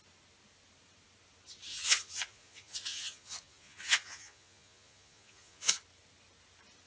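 Small squares of origami paper handled on a table: a cluster of short, crisp rustles and snaps as the sheets are picked up and shifted about two seconds in, then a single sharp tap of paper near the end.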